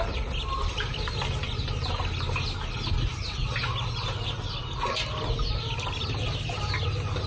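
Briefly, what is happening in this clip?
Domestic ducklings peeping in a metal basin of water, with a few sharp knocks.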